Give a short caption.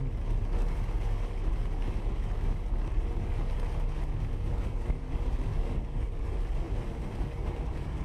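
Inside a car driving through heavy rain: a steady rumble of the engine and tyres on the flooded road, with rain and spray washing over the windscreen.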